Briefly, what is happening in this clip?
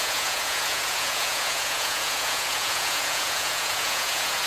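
Heavy rain falling and splashing onto wet, mossy rock: a steady, even hiss with no break or change.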